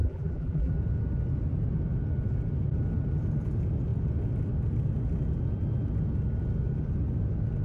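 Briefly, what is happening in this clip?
Cabin noise inside an Airbus A350-900 taxiing: a steady low rumble from its Rolls-Royce Trent XWB engines, with a thin high whine that comes and goes.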